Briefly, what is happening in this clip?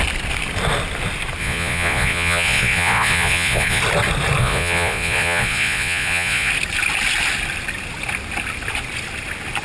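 Water splashing and gurgling along the hull of a Hobie Tandem Island sailing kayak under way.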